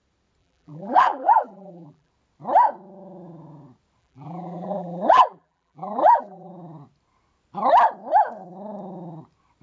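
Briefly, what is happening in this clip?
Small poodle and Norfolk terrier mix dog barking and growling at a Christmas toy.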